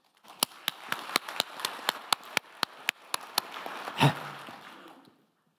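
Audience applauding, with one close clapper's sharp claps standing out at about four a second. There is a brief louder thump about four seconds in, and the applause dies away shortly after five seconds.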